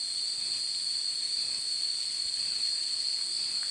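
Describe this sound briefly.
Dense chorus of cicadas in the summer trees, a loud steady high-pitched drone.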